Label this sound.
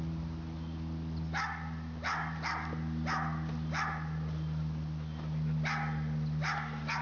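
dog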